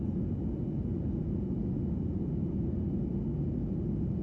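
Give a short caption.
Aircraft cabin noise in flight: a steady, loud low rumble of engines and rushing air, with a faint high whine above it.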